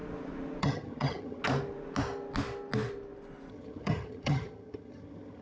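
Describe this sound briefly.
Rubber hammer knocking on a Harley-Davidson Sportster's primary cover to break it free from its gasket.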